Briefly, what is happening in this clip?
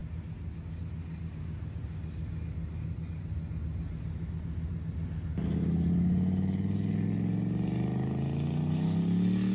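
A car engine running steadily.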